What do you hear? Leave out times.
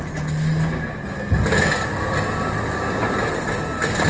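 Automated side-loader garbage truck working a row of curbside bins.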